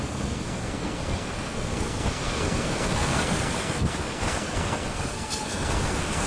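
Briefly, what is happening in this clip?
Strong tornado winds blowing across the microphone: a loud, steady rush of wind noise.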